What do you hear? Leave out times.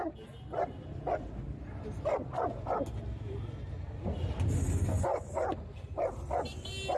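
A dog barking repeatedly, in short runs of two to four quick barks with pauses between them, over a steady low background rumble.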